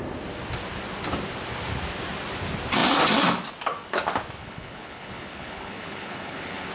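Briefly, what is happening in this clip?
Work noise around a truck's front suspension: a few light clicks and knocks over a steady hiss.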